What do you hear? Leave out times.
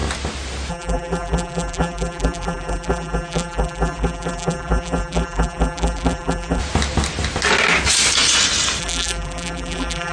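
Faber-Castell Polychromos coloured pencil scratching on hot-pressed watercolour paper in rapid, evenly repeated short strokes, the quick flicking hair strokes used to draw fur.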